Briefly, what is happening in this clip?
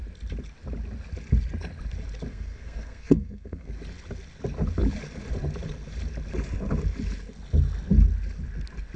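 Choppy water slapping and splashing against a kayak's hull in irregular knocks, over a steady low rumble of wind buffeting the microphone.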